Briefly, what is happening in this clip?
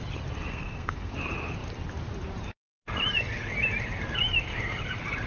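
Small birds chirping faintly and repeatedly in short, arching calls.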